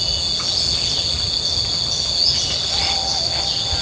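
A steady, high-pitched chorus of insects droning on without a break, with a low rumble and a few faint rustles.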